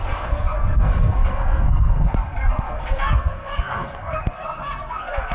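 A pack of beagles giving tongue on a rabbit's trail: many short, overlapping yelps and bays in chorus as the hounds run the rabbit. Low rumbling thumps sound under the first half.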